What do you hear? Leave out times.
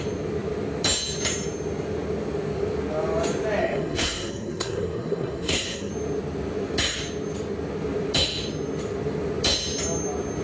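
Sledgehammer blows from a striker on hot steel on an anvil, forging tongs.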